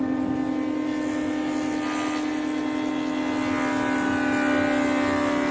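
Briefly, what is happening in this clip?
Jointer planer running with a steady high hum while its cutterhead shaves a wooden plank, throwing off chips.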